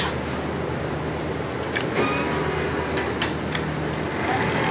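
Steady hum of industrial computerized pattern sewing machines, with a few sharp clicks as a sewing template is handled and clamped. About four seconds in the large-format machine starts stitching and the sound gets louder.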